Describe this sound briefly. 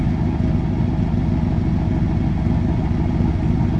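Chevrolet Chevelle SS V8 idling steadily.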